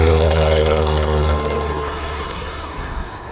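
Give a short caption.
Bücker Bü 131 Jungmann biplane's piston engine and propeller during an aerobatic pass.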